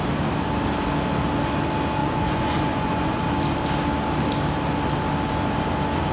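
Steady mechanical hum with a constant whine from an induction furnace's water chiller and its circulating pump running, with a few faint ticks.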